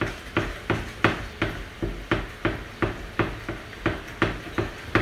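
A stirring utensil knocking against a frying pan in a steady rhythm, about three knocks a second, as a thick sauce is stirred.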